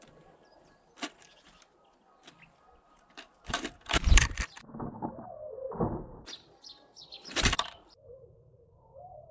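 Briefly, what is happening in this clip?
Great tit at a wooden seed feeder right by the microphone: scattered taps and rustles in the seed.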